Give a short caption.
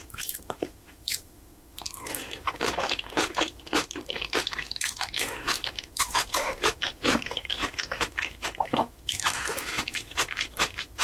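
Close-miked chewing of thick jajangmyeon (black bean noodles): a long run of quick, wet mouth clicks.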